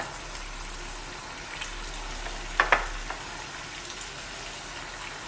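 Raw beef slices sizzling in hot oil in a wok, just added over fried shallots, garlic and green chillies, a steady hiss. One short sharp sound about halfway through.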